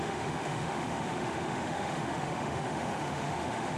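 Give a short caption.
Steady engine noise from race cars and tow vehicles at a drag strip starting line.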